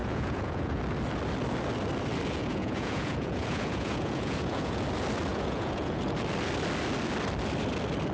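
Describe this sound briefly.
Wind buffeting the microphone on a ship's open deck, over a steady low rumble of the ship under way at sea.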